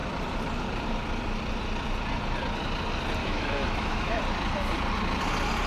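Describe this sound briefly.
City street traffic: double-decker buses and cars passing with a continuous rumble of engines and tyres.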